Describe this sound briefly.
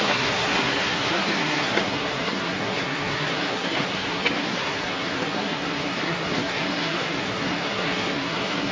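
Rushing water of Nevada Fall and the Merced River, a steady, even noise with no breaks.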